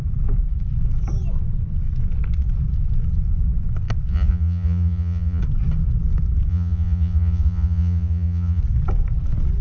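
Wind rumbling on an action camera's microphone while cycling, with tyre noise from the asphalt path and scattered small clicks of the bike.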